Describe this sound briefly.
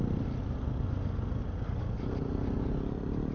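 Motorcycle engine pulling away.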